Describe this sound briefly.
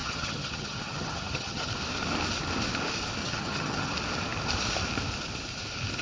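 Steady hiss of snowboards sliding over packed snow, mixed with wind rushing over the action camera's microphone as the rider moves downhill.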